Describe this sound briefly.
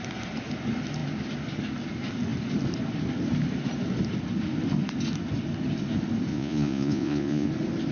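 Slow move of GE AC4400CW diesel locomotives rolling past at close range behind a small switcher.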